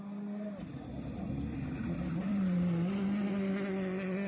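R5 rally car's turbocharged four-cylinder engine at high revs as it approaches and slides past on gravel, getting louder. The engine note drops briefly twice on gear changes, about a half and one and a half seconds in, then holds high, over the hiss and spray of gravel thrown up by the tyres.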